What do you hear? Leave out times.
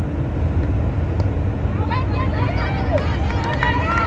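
Indistinct voices of people talking near the microphone over a steady low outdoor rumble at a cricket ground.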